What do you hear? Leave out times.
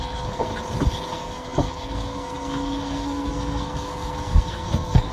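A steady droning hum holding a few fixed pitches, over low rumble and scattered knocks from the microphone being handled.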